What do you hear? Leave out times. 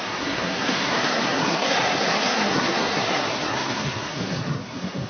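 Wind buffeting the microphone over the rush of water along a sailboat's hull under sail, with the bow wave surging and splashing.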